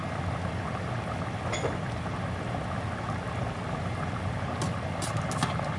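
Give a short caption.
Pot of pork mechado stew in tomato sauce bubbling steadily at a simmer.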